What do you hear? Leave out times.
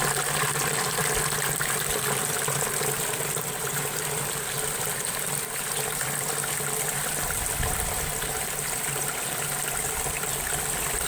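Nutrient solution trickling steadily out of hydroponic lettuce growing channels into a collecting gutter, a continuous running-water sound.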